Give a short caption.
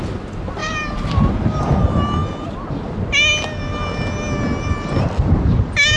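A tabby-and-white stray cat meowing repeatedly, a series of long drawn-out meows, the last one the loudest.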